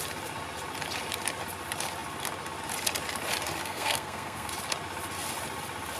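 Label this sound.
background noise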